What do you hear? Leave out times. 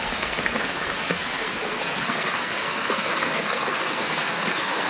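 Hot spring water running and trickling down a mineral-crusted rock face in a steady splashing hiss.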